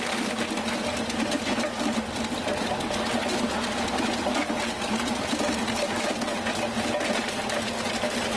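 A small motor running steadily with an even hum, over busy background noise.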